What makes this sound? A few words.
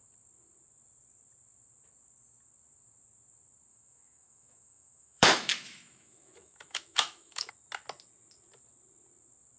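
rifle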